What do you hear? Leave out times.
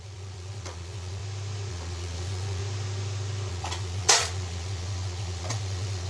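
A steady low hum in a small kitchen.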